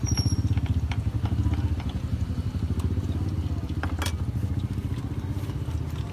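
Motorcycle engine idling steadily close by, a rapid low pulsing, with a sharp click about four seconds in.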